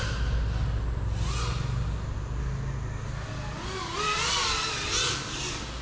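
FPV quadcopter's electric motors whining, the pitch rising and falling as the throttle changes, loudest about four and a half seconds in, over a steady low rumble.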